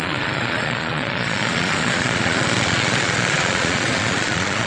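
Steady rumbling outdoor background noise with a hiss, growing louder about one and a half seconds in.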